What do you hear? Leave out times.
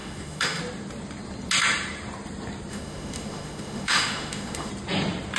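A dog licking and eating off a stainless-steel plate. The metal plate gives about seven sharp, ringing clinks.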